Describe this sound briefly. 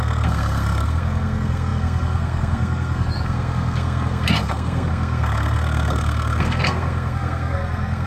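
Case 580K backhoe's four-cylinder diesel engine running, its note shifting up and down several times as the backhoe boom and bucket are worked. A few short sharp knocks sound over it.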